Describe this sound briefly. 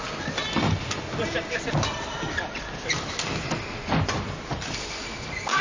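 Badminton rally: sharp hits of rackets on the shuttlecock and shoes squeaking on the court over the steady hum of an arena.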